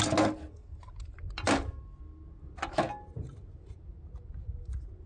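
Utility knife cutting through the plastic nozzle of a sealant cartridge: three sharp cracks about a second and a half apart, with a blade that is probably not sharp.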